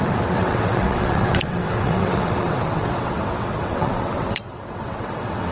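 Steady low rumble of distant motor noise. Two sharp clicks cut through it, one just before one and a half seconds in and one just before four and a half seconds in; the second is followed by a brief dip in the background.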